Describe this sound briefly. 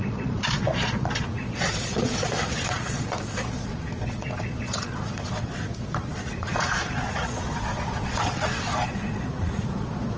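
Hands rustling and unfolding paper and cardboard packaging, with scattered light clicks and taps, while a smartwatch and its rubber sport band are taken out of their paper holders.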